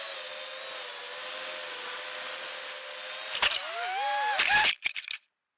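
The four DYS BE1806 2300KV brushless motors of a 250-size quadcopter whine steadily in flight. About three and a half seconds in it crashes, with knocks and clatter of the props and frame hitting the ground while the motor whine swings up and down in pitch. The sound then cuts off suddenly.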